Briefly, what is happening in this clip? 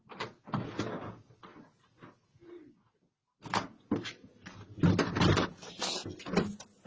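A house front door being opened.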